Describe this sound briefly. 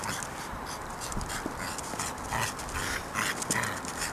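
A dog worrying at an old moped tyre with her head inside it: dog noises and breathing, with frequent sharp scuffs and clicks of paws and rubber on gritty tarmac.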